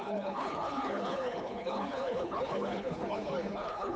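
Several men arguing at once, their voices overlapping.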